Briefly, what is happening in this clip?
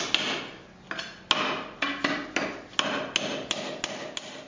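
Hammer driving a wooden wedge into the top of an axe handle seated in the forged axe head's eye, wedging the head on.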